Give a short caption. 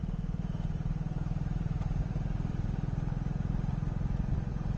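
Motorcycle engine running steadily at low speed, a low, even throb that does not change.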